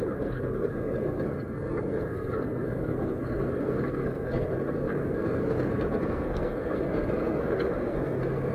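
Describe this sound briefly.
Off-road vehicle engine running steadily while the vehicle drives along a rough gravel dirt road, with the loud noise of driving picked up by a camera mounted on the vehicle.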